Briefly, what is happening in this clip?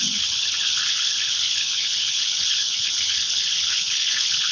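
Chicken pieces frying in hot oil in a wok, a steady sizzle.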